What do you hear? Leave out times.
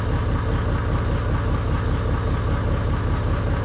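Massey Ferguson 235 tractor engine running steadily at idle with an even firing beat, back in running order after its clutch was replaced.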